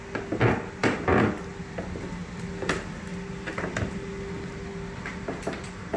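Footsteps coming down a flight of stairs and onto a hardwood floor: a string of soft thumps and knocks, the loudest a second or two in, over a faint steady hum.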